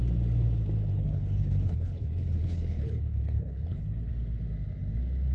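Off-road buggy engine running, heard from on board: a steady low rumble that eases off in the middle and picks up again near the end.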